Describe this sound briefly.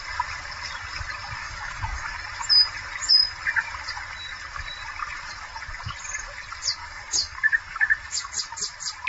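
Birds chirping and trilling over a steady hiss, like an outdoor birdsong ambience.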